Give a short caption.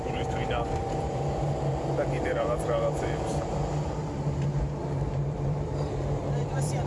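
A car's engine and road noise heard from inside the cabin while driving.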